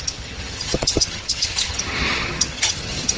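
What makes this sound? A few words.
mouse and keyboard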